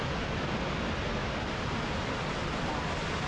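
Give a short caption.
Fukuroda Falls, a large tiered waterfall, rushing in a steady, unbroken wash of falling water.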